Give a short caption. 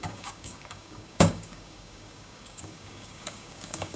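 Light clicks and scrapes of circuit boards being handled and unhooked inside an opened Tascam mixing console.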